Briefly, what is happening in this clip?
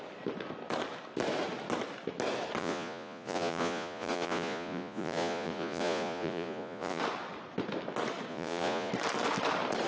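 Consumer fireworks cakes firing.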